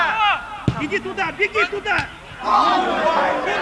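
Footballers calling and shouting to each other on the pitch, with one sharp kick of the ball about a second in, as the corner is struck.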